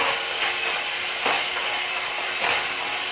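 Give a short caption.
Handheld electric mixer running at medium speed, its beaters whipping egg whites in a plastic bowl: a steady whirring with a few louder scraping knocks where the beaters catch the bowl.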